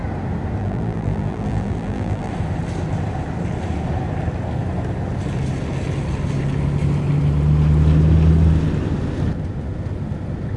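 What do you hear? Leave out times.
Engines and exhausts of lowered cars pulling slowly out over wet pavement, with a steady wash of tyre and rain noise.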